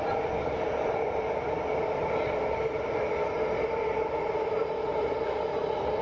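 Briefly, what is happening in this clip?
Wagonmash 81-series metro train (81-573.2 car) running through a tunnel, heard from inside the car: a steady, loud rumble of wheels on rail with a steady whine of several tones over it.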